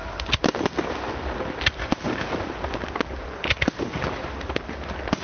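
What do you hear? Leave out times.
Aerial firework shells bursting in quick, overlapping succession, a continuous barrage of sharp bangs over a steady crackling.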